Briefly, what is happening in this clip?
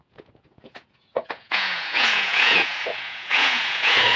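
Electric drill boring holes into teak boards in several runs, its motor pitch sliding down as the bit bites into the wood, with short knocks in between.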